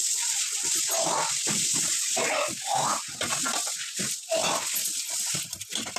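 Hand mixing a wet gram-flour (besan) batter in a steel bowl: irregular wet squelching and slapping strokes as the fingers work the batter and water is added.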